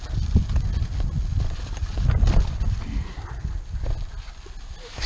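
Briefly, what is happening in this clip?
Road bike rattling and jolting over a rough, rutted dirt trail: tyres rumbling on the dirt with irregular knocks and clatters from the bike.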